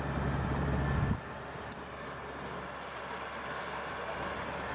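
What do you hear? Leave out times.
Kubota DC70 combine harvester's diesel engine running steadily as the crawler machine edges down steel ramps, with occasional sharp metal clanks from the tracks on the ramps. Its low drone builds louder.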